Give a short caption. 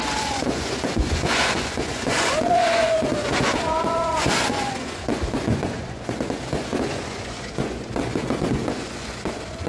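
Aerial fireworks display: a steady run of sharp bangs and crackling bursts from shells going off overhead, many in quick succession.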